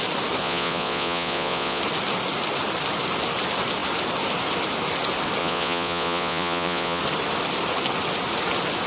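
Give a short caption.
Steady rain falling, an even hiss of drops without breaks or thunder.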